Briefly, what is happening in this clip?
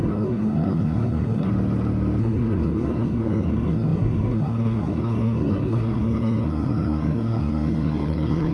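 A boat's outboard motor running steadily at cruising speed, with water rushing along the hull as the boat moves.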